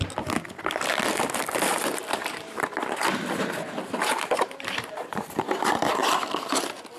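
Plastic shrink wrap crinkling and tearing as a sealed trading card box is unwrapped and opened by hand, with the cardboard box and its foil packs handled and set down. The crackling is irregular and runs on throughout.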